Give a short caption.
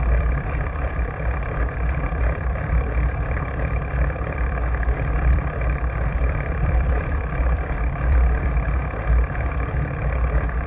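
Wind buffeting a bike-mounted camera's microphone, with the knobby fat tyre rolling over wet sand and shells.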